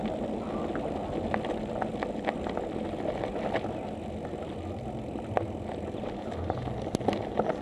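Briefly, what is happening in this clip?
Steady wind and road noise from a moving bicycle, with scattered clicks and knocks.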